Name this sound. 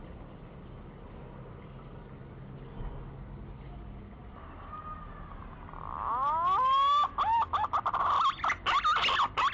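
green pigeon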